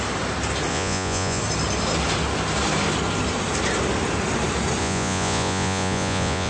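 Heavy diesel trucks driving past on a multi-lane highway: a steady drone of engines and tyre noise, swelling slightly about two and a half seconds in.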